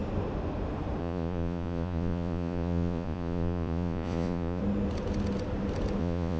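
Steady mechanical hum and air rush of a shopping-centre atrium's building services, with a low drone holding steady throughout. A few faint ticks come about four and a half and five and a half seconds in.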